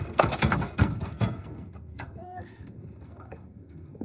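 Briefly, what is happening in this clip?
A landed redfish flopping in a landing net on a boat deck, with the net and gear clattering.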